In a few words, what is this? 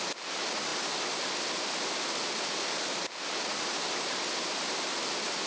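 waterfall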